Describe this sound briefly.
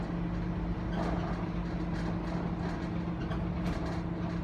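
Scania OmniCity N230UD double-decker bus heard from the upper deck on the move: a steady five-cylinder diesel drone with frequent rattles and knocks from the bodywork and fittings.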